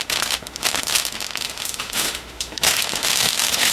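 Clear plastic bags holding plastic model-kit runners crinkling and crackling as they are handled. It is a dense run of sharp crackles that thins a little about halfway through, then picks up again.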